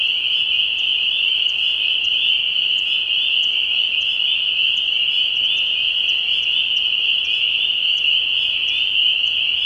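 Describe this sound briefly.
Dense chorus of spring peepers, many high peeps overlapping into one steady, shrill wall of sound.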